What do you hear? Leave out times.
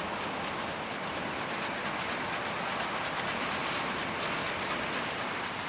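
R-class 4-6-4 steam locomotive and its train running fast in reverse, tender-first, a steady rush of running noise with rail clatter, heard from a moving car alongside.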